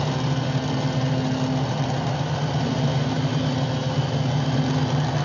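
Light modified pulling tractor's engine idling steadily, with an even, unchanging note, while it sits hitched to the weight-transfer sled before a pull.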